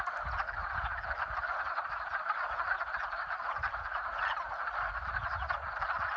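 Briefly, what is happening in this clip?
A dense chorus of many frogs giving their spring mating calls at once, the overlapping croaks blending into one steady, unbroken din.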